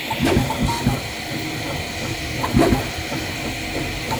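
Original Prusa Mini 3D printer printing: a steady fan hiss and hum, with the stepper motors whirring in short louder moves of the print head every second or two.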